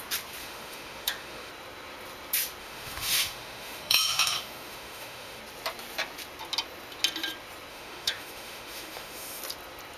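Scattered clinks and knocks of utensils against a stainless steel cooking pot, with a dense cluster of them about four seconds in and lighter taps after.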